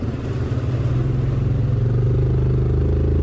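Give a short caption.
ATV engine running under throttle as the quad drives through a water-filled trail rut.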